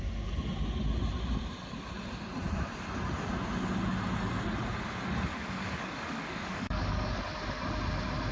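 Kenworth T360 tilt tray truck's diesel engine running steadily. After a cut about six and a half seconds in, a steady whine sounds over the engine.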